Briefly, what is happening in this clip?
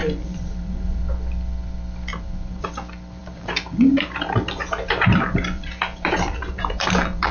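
Papers rustling and small knocks and clicks of items handled on a conference table, irregular throughout, over a steady electrical hum.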